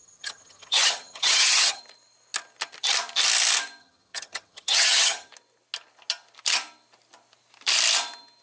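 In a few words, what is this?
ratchet wrench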